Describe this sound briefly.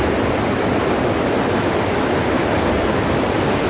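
Ocean surf: waves breaking and washing up a beach in a continuous rushing wash that swells and eases gently.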